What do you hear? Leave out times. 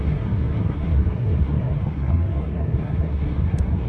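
Steady low rumble of a car's tyres and engine at motorway speed, heard from inside the cabin.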